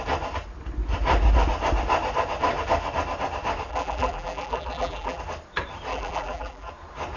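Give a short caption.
Coping saw cutting through a wooden board in quick, even strokes, removing the waste from between dovetails.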